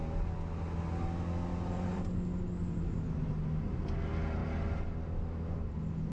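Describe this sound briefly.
Renault Mégane III RS's 2.0-litre turbocharged four-cylinder engine heard from inside the cabin under hard driving, its note climbing through the revs and dropping sharply at each of several gear changes and lifts.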